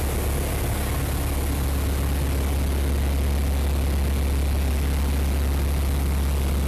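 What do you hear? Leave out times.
Cessna 172's piston engine and propeller droning steadily, heard from inside the cabin in flight.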